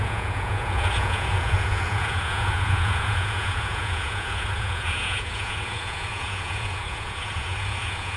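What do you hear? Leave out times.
Wind rushing over the camera microphone during parachute canopy flight: a steady low buffeting and hiss with no let-up.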